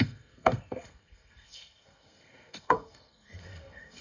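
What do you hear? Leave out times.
Axe splitting firewood on a tree-stump chopping block: about a dozen sharp chopping strikes at uneven intervals, some in quick pairs, as the wood cracks apart.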